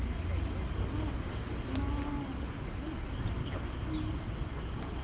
Parco Del Colle Oppio, Viale della Domus Aurea, Rom, Italien - domus aurea
Bells, birds, preparation of a distance event
(olympus ls5, soundman okmII classic)
Rome, Italy, 3 November 2013